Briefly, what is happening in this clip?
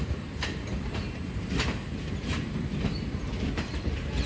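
Passenger coaches of an express train rolling past close by: a steady rumble of wheels on rail with a repeated clickety-clack as the wheelsets pass over rail joints.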